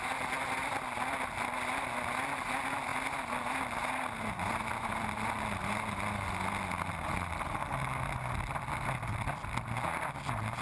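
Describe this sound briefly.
Race boat's engine running hard at speed, heard onboard under the loud rush of spray and wind over the boat.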